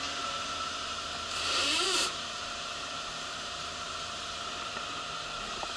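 Steady background hum and hiss, broken about one and a half seconds in by a brief louder hissing rush with a short tone that rises and falls.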